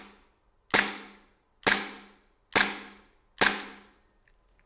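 Tokyo Marui Glock 17 Gen.4 gas blowback airsoft pistol fired five times, about a second apart, each shot a sharp crack of the gas blowback cycling the slide. It is being dry-fired on normal-pressure gas without BBs, the slide stop held down so the slide keeps cycling.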